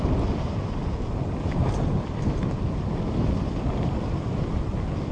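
Wind buffeting a GoPro's microphone while a mountain bike rolls fast down a dirt trail: a steady low rumble of wind and tyres on dirt, with a few small knocks from the bike.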